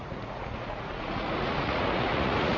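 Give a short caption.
Ocean surf.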